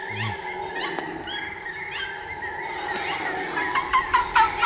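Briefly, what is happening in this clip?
Tropical forest ambience: birds calling over a steady high drone of insects.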